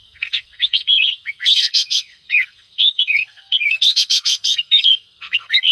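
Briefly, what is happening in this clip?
Red-whiskered bulbul giving its 'ché' scolding chatter: runs of short, quick notes in bursts with brief gaps. These are agitated calls of the kind played to rouse other bulbuls to sing and fight.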